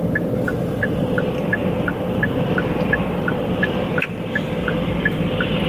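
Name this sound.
turn signal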